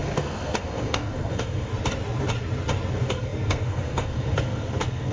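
A steady low mechanical hum with a light, regular ticking about four times a second.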